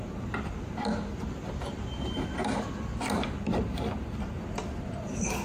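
Scattered light clicks and taps as the LHY Audio linear power supply board is handled and seated into the Eversolo DMP-A8's chassis, its IEC inlet being lined up with the cutout.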